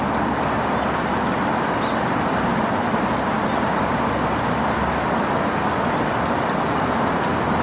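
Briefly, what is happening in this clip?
Steady rush of flowing river water.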